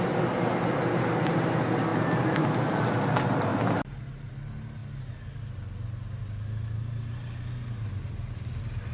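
A loud, even rushing noise that cuts off abruptly near the middle. After it comes a steady low engine hum from a motorcycle riding toward the listener.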